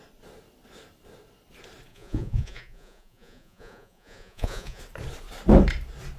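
A man breathing hard close to the microphone: a handful of short, loud breaths, the loudest about five and a half seconds in.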